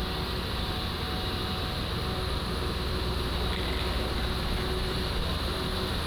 Kinmen Airport, Taiwan - Walking in the airport
From the airport departure lounge, Towards the airport and into the cabin
金門縣 (Kinmen), 福建省, Mainland - Taiwan Border, 2 November 2014